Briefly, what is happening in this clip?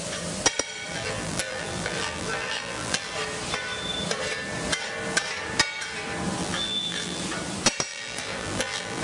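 Flat steel spatula striking and scraping a large iron tava as rice is chopped and mixed into the masala.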